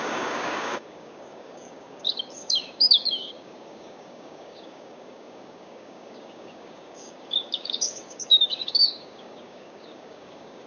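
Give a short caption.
Volcanic hot spring boiling hard under clouds of steam.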